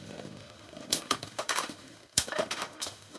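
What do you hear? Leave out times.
Beyblade Burst spinning tops grinding and clacking against each other and the plastic stadium floor and walls, with many sharp collision clicks over a scraping whirr. The clatter stops for brief pauses a few times and starts up again with each new round.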